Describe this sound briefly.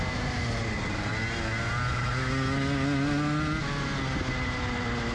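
Rotax 125 Junior Max kart's single-cylinder two-stroke engine, heard close from onboard, pulling hard through a lap. The revs climb on the straights and drop back for the corners, over and over.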